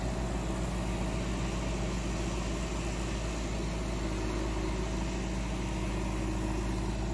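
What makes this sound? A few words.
construction machine engine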